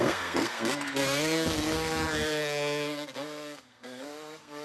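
Two-stroke dirt bike engine revving hard. The pitch climbs in the first second and holds high for a couple of seconds, then the throttle chops off about four seconds in and comes back on at a lower level.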